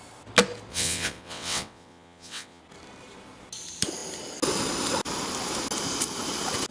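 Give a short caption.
Oyster grilling on a wire mesh over a gas burner: scattered clicks and scraping with one sharp click.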